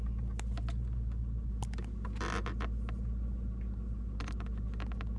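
Steady low hum of the car running, heard inside the cabin, with scattered light plastic clicks and a brief scrape about two seconds in as the Lightning-to-30-pin adapter and cable are handled; the sound cuts off abruptly at the end.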